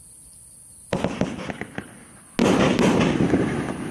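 A 500-gram consumer fireworks cake firing: a sharp bang about a second in with a few smaller pops after it, then a louder burst near the middle followed by another bang and a dense run of rapid small pops that fades.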